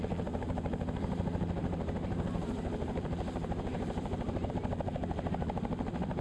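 Helicopter with its rotor turning: a fast, even beat of the blades over a steady engine hum.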